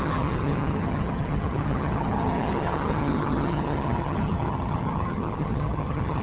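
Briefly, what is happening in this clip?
Wind buffeting the microphone of a camera on a moving bicycle, a steady low rumble.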